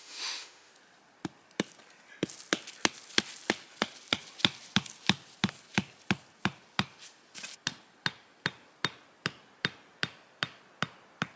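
A hatchet's poll hammering a wooden stake into the forest floor: a steady run of about thirty sharp knocks, roughly three a second, with brief rustling before and after.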